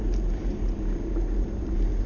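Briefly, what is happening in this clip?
Steady low wind rumble on a bicycle-mounted or handheld action camera's microphone, with tyre noise as a mountain bike rolls over asphalt.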